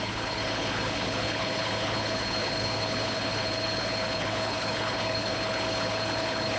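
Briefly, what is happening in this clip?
Steady industrial machinery noise from a hot coil spring winding line: a constant hiss over a low hum.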